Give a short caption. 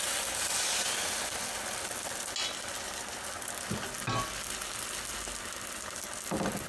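Beaten egg sizzling in a hot nonstick frying pan.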